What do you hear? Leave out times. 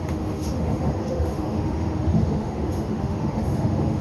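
Docklands Light Railway train running along its track, heard from inside the car: a steady low rumble.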